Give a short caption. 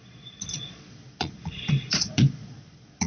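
Typing on a computer keyboard.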